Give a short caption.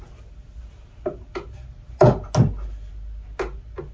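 Scattered clicks and knocks of hands and a small tool working inside a wooden drawer box while fitting hardware.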